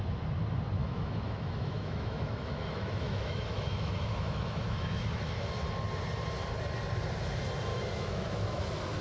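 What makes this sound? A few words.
jet airliner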